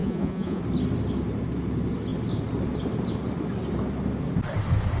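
Wind buffeting the microphone, a steady low rumble, with a few short high chirps over it. The sound changes abruptly near the end.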